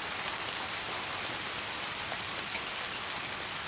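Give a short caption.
Steady rain falling on wet pavement and into a puddle.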